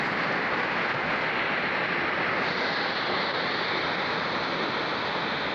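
Rockslide on a mountainside: a loud, steady roar of falling rock and debris, with no separate crashes standing out.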